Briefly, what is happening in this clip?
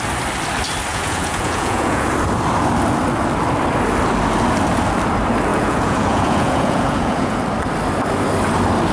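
Race convoy vehicles, cars and a motorcycle, driving past close by behind a cycle race.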